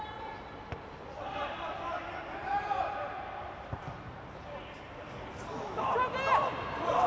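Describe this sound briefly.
Football match sound: indistinct voices calling across the pitch.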